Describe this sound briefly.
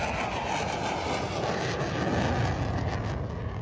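Airplane engine roar as aircraft fly past at an air show, with the noise changing abruptly a few times.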